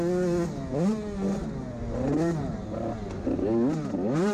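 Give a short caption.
85cc two-stroke motocross bike engine racing, its note climbing and dropping again and again as the rider accelerates, shifts and rolls off the throttle, heard from the rider's helmet camera.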